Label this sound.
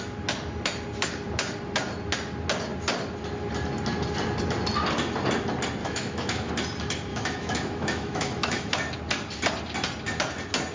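power hammer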